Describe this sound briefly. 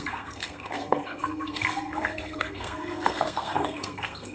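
Close-up chewing and wet lip-smacking while eating fried chicken, with the cardboard chicken box being handled and rustling.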